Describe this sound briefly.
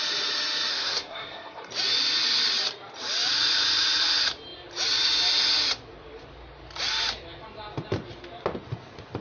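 A DCA ADJZ18-10E cordless drill's motor is run in repeated short trigger pulls, about fifteen bursts.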